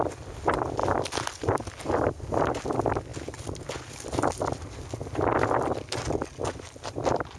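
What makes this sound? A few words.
footsteps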